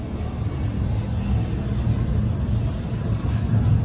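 Thyssen traction elevator car travelling in its shaft, heard from inside the cab as a steady low rumble that grows gradually louder.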